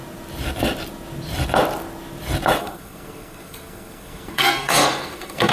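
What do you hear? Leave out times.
Kitchen clatter of utensils and dishes: three separate knocks.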